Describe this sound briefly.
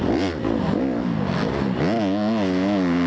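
250cc four-stroke supercross bike engine heard from the rider's helmet camera, revving up and dropping again and again as the throttle is opened and chopped through the turns and jumps.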